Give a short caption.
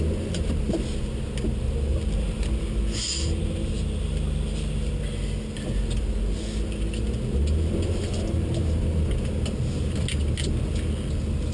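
BMW 135i's turbocharged N55 straight-six running at low revs while the car creeps along, heard from inside the cabin as a low engine note whose pitch drifts up and down.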